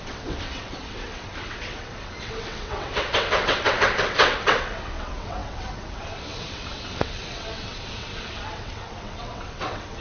cologne, ubierring, cafe bude - cologne, south, ubierring, caffe bar
soundmap: cologne, / nrw
indoor atmo - cafe bude - mittags
project: social ambiences/ listen to the people - in & outdoor nearfield recording